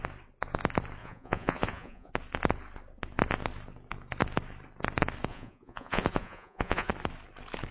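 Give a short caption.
Aperschnalzen: a team of whip crackers swinging long whips in turn, making a long series of sharp cracks.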